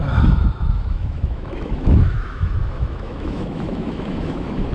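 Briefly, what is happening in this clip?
Gale-force wind in a squall buffeting the camera microphone, a low rumble.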